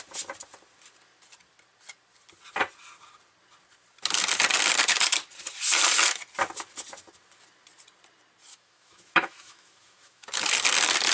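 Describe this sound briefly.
A deck of tarot cards being shuffled by hand.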